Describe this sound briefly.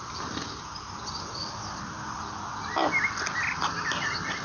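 Young raven bathing in a shallow water dish.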